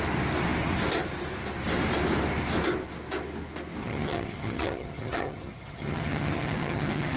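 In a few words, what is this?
dump truck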